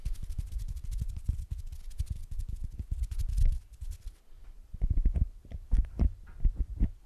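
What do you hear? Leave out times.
ASMR hand sounds right at a two-capsule stereo microphone: fingers flutter and rub around the capsules, and air from the hands buffets them as soft, irregular low thuds with patches of rustle.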